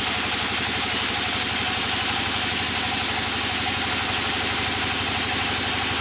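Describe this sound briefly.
Band sawmill's engine running steadily at an even pace, with a constant rapid pulsing.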